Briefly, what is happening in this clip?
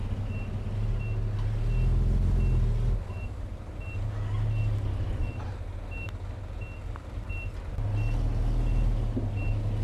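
Heavy diesel construction machine working under load.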